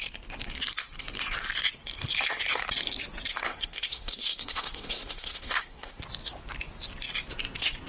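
Shell of a cooked fertilized chicken egg (活珠子, a balut-like egg) being cracked and peeled off by fingers close to the microphone: a dense run of small cracks, clicks and crinkles as the shell breaks away from the membrane.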